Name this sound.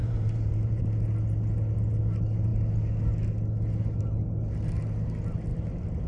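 goose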